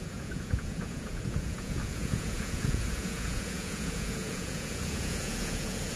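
Outdoor wind buffeting the microphone: uneven low gusts over a steady hiss.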